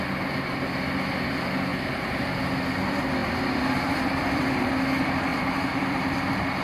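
Construction machinery engine running steadily: a low, even hum that holds the same pitch throughout.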